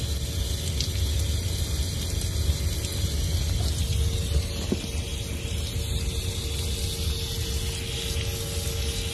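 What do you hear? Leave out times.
Water spraying and splashing steadily from a leaking valve on CPVC piping, with a steady low hum underneath and a few faint knocks. The water keeps running because the isolation valves are stuck and won't close.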